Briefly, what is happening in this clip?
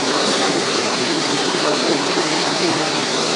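Water of a spring running steadily, an even rushing that does not change.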